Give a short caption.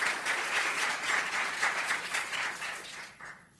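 Audience applauding.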